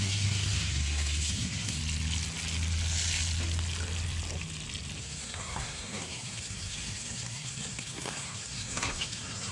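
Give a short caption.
Red rock cod pieces frying in hot oil in a pan over a wood fire, a dense steady sizzle.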